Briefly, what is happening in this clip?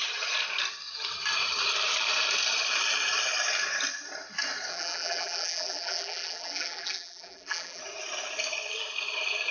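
Technofix Car Elevator 266 tin toy running: its drive mechanism whirring in long stretches while small tin cars roll and rattle along the tin ramps, with sharp clicks and clatters as the elevator arm lifts and releases them.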